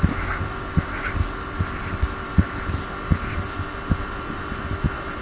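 Steady electrical hum under irregular soft, low thumps, roughly two or three a second, from drawing strokes made at the desk.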